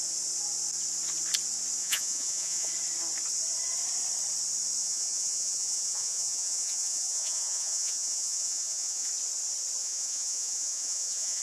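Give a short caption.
Insects calling in a steady, high-pitched chorus.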